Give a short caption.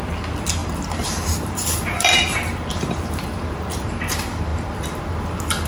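Close-miked eating by hand: short scattered clicks of chewing and of fingers picking food off plates, over a steady low hum.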